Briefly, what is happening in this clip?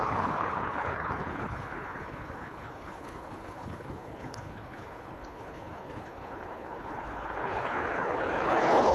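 City road traffic: a steady hiss of tyres and engines.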